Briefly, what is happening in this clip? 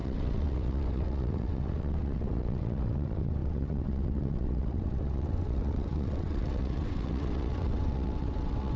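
2015 Kawasaki KLR 650's single-cylinder four-stroke engine running steadily as the bike cruises along, under a dense, steady low rumble.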